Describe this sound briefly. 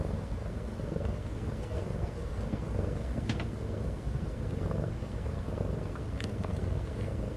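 Mother cat purring steadily while her kittens nurse, the purr swelling and easing in an even pulsing rhythm, with a few faint clicks.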